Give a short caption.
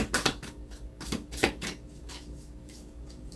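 Tarot cards being shuffled by hand: several short bursts of rapid card clicks, with brief pauses between them.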